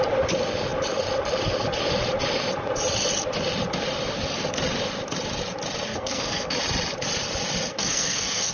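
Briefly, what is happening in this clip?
Wood lathe spinning a wooden vase blank while a hand tool cuts its surface: a steady scraping hiss over the motor's hum, broken by many short gaps where the tool comes off the wood.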